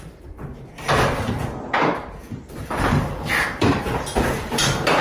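About half a dozen sharp knocks and thumps, irregularly spaced, with short gaps of near quiet between them.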